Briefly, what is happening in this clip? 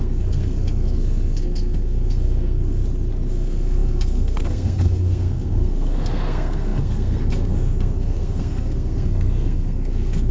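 Fishing boat's engine running steadily, a low rumble.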